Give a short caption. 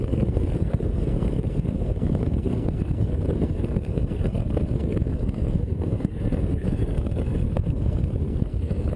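Steady low rumble of wind rush and engine noise from a touring motorcycle cruising along an open road, picked up on the bike behind its windshield.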